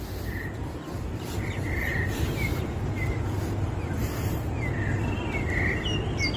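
Starlings and mynas calling in a treetop: scattered short chirps and whistles, quickening into a rapid run of sharp chirps near the end, over a steady low rumble.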